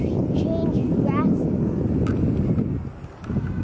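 Rough wind noise buffeting the microphone as it moves along, easing off about three seconds in. A few short, high chirps come about a second in.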